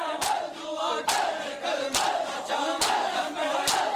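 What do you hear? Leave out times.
A crowd of mourners chanting a noha together while beating their chests in unison (matam).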